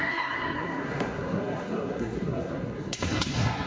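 A long, high-pitched kiai shout from a kendo competitor, swooping up and then held for about two seconds, followed a little after three seconds by sharp cracks of bamboo shinai strikes, over the echoing murmur of a hall crowd.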